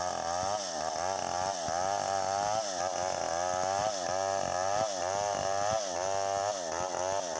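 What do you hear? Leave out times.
Stihl 070 two-stroke chainsaw running at full throttle under load, ripping a log lengthwise into slabs, its pitch wavering up and down as the chain bites.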